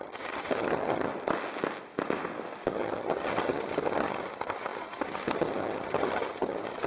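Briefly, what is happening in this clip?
New Year's Eve fireworks: a dense, continuous run of bangs and crackling as many rockets and batteries go off together.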